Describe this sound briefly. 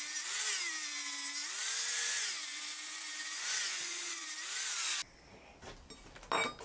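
Angle grinder with a sanding disc working the face of a steel hammer head.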